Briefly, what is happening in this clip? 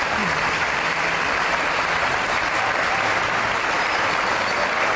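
Audience applauding steadily after a drum solo.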